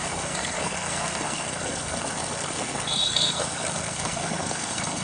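A steady low engine hum under a constant hiss, with a brief high chirp about three seconds in.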